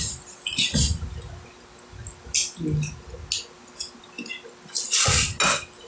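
Eating at a meal table: scattered small clicks of mouths and fingers, soft knocks and clinks of plates, and two louder clatters close together about five seconds in.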